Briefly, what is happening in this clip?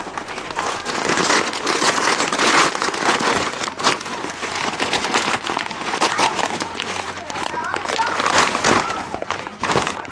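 Christmas wrapping paper being torn open and crumpled as a present is unwrapped: continuous rustling and crinkling with many sharp crackles.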